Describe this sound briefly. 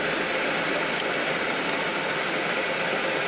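16K20 screw-cutting lathe running: a steady mechanical whir from the machine, with a few short clicks.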